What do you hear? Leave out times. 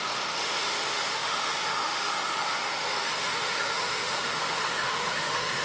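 Freight train boxcars rolling past on a curve.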